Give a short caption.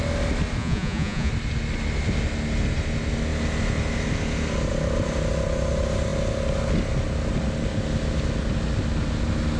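Motorcycle engine running under way, its pitch rising and falling as the revs change, over a steady rush of wind noise.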